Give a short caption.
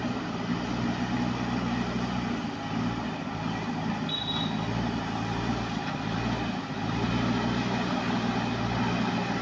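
JCB 3DX backhoe loader's four-cylinder diesel engine running under load as the machine pushes soil with its front bucket, a steady engine note that grows louder as the machine comes closer.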